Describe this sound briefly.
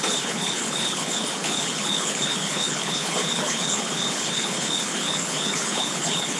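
Steady rainfall, an even hiss, with an insect chirping in a fast steady pulse on one high note throughout. A few louder single drips tick out.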